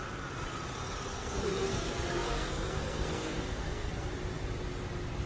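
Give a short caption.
Street traffic: a steady low rumble.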